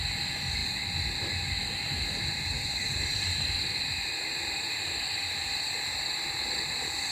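Steady night-time chorus of calling insects: several unbroken high-pitched trills layered together. A low rumble of handling noise on the microphone eases off about halfway through.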